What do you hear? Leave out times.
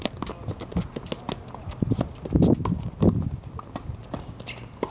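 Tennis rally on a hard court: an irregular run of sharp pops from racquets hitting the ball and the ball bouncing, with a few louder dull low thuds in between.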